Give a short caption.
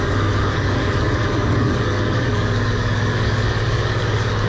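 Rotax 582 two-stroke twin engine and propeller of a homebuilt float-equipped gyroplane running steadily in flight, with a constant low engine note.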